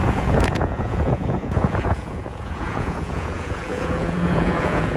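Wind buffeting the microphone over rushing water and spray from a small outboard-powered boat running fast close by, with the outboard motor running underneath.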